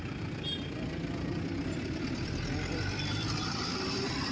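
Road traffic: motor vehicle engines running close by, heard as a steady rumbling noise.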